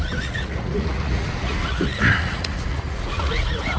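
Steady low rumble of wind and water around a small anchored boat, with faint distant voices and one short click about two-thirds of the way through.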